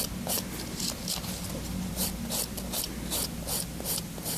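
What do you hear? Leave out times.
A hand nail file rasping back and forth in short, light strokes across a thumbnail, blending the edge of the hard gel into the natural nail.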